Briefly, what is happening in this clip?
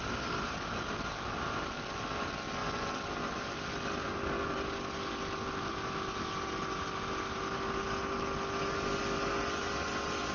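Racing powerboat's engine running hard and steadily at speed, heard from on board.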